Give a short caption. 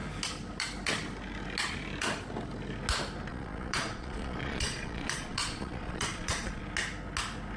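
Two plastic Beyblade spinning tops knocking against each other as they spin in a plastic stadium.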